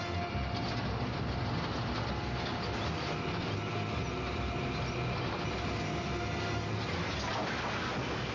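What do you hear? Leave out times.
Truck engine running hard, with the wooden flatbed and body rattling and clattering steadily as the truck barrels along the road.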